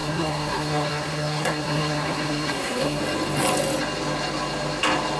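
Drill press running steadily as its bit drills holes through a thin steel angle plate, with four sharp clicks along the way.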